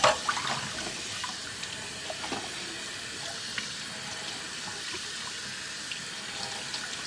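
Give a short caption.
Kitchen faucet running into a stainless steel sink while dishes are rinsed by hand under the stream, with scattered clinks and knocks of dishes and utensils against each other and the sink, a few of them sharper and louder.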